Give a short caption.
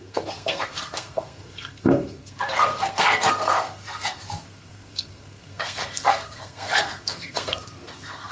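Silicone pastry brush dabbing and sweeping melted fat over a stainless steel baking pan, in several bursts of strokes. A few dull knocks of the metal pan stand out.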